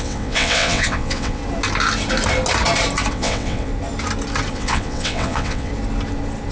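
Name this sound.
projector parts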